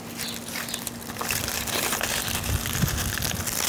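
Husks of in-husk roasted corn rustling and crackling as they are pulled back from the ears by hand, a dense run of small crackles with a louder burst near the end.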